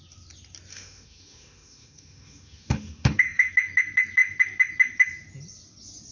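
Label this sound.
car alarm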